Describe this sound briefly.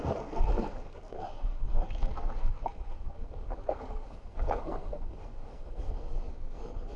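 A rainbow trout splashing at the surface as a landing net is scooped under it and lifted out of the water, in irregular splashes and gurgles. Wind rumbles low on the microphone.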